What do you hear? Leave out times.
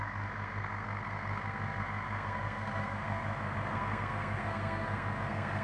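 Deutz-Fahr farm tractor's diesel engine running steadily under load while pulling a slurry tanker past.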